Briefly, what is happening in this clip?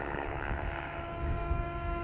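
Electric RC helicopter flying 3D manoeuvres in the distance. Its rotor and motor whine keeps rising and falling in pitch, with repeated swells of louder blade noise as the collective is pumped under load.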